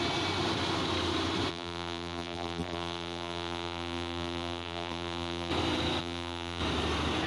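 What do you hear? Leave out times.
Fiat-Hitachi FH150W-3 wheeled excavator's diesel engine running steadily while it digs, its pitch shifting slightly with the load. A few sharp knocks sound over it.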